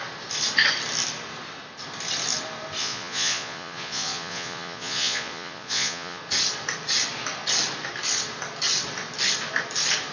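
Ratchet wrench clicking in short repeated strokes, about two a second, as a bicycle bottom bracket is tightened.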